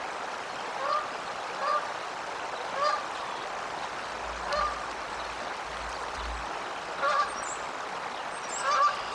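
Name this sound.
honking bird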